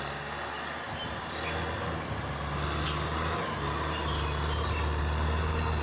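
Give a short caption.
Kubota M6040SU tractor's diesel engine working under load as it pulls a rotary tiller through wet rice-field soil.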